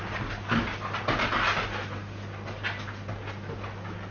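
Two husky-type dogs play-fighting at close range: a string of short, breathy huffs and scuffles.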